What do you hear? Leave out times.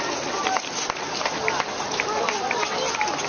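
Footsteps of a column of soldiers marching on stone paving: a dense run of many boot strikes, with crowd voices and chatter around them.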